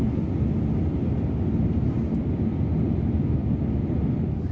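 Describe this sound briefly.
Steady low rumble of a Boeing 787-8 in flight, heard inside the passenger cabin: engine and airflow noise.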